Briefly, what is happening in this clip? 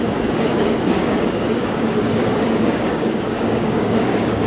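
New York City subway train running along the platform of an underground station: a steady, loud noise of wheels on the rails and running gear, with a faint steady hum.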